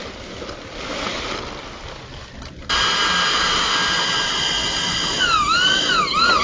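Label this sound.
drill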